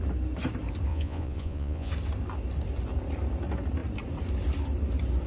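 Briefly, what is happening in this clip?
Close-up eating sounds from a man eating with his hands: chewing and small irregular clicks and rustles of fingers and food, over a steady low hum.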